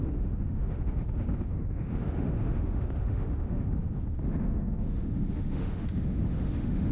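Heavy wind buffeting the microphone of a camera mounted on a hang glider: a loud, steady rumble of airflow as the glider launches and flies.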